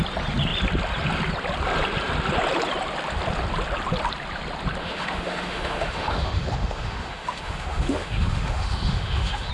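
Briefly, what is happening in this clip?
River water flowing and lapping around a small drifting boat, with an uneven low rumble that swells and fades.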